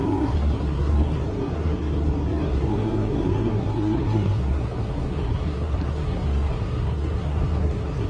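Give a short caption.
BMW compact M3's engine heard from inside the cabin at road speed over a heavy, steady low rumble of road and tyre noise.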